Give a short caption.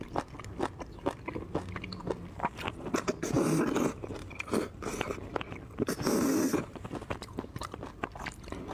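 Close-miked eating of spicy beef bone marrow: wet chewing and lip smacking with many small clicks.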